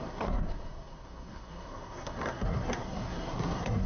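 A loud thump about half a second in, then a few lighter clunks and knocks, as the folding second-row seat of a 2016 Ford Explorer is handled.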